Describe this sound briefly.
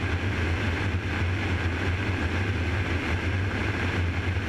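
Helicopter in flight, heard from a camera fixed to its outside: a loud, steady drone of rotor and engine with a low hum underneath, unchanging throughout.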